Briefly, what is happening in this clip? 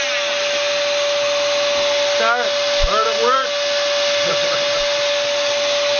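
Electric motor running steadily.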